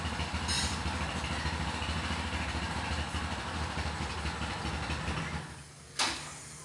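A steady low rumble, like an engine running, that drops away about five and a half seconds in, followed by a single sharp click.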